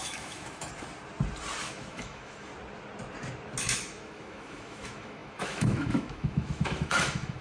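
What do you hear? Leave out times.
Irregular clicks, taps and knocks of hard parts being handled.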